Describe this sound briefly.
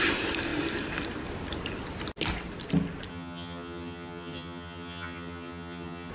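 A person eating French toast with a fork: soft close-up chewing.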